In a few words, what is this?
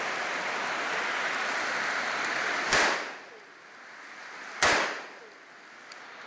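rifle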